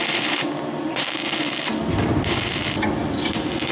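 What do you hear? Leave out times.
Stick arc welding.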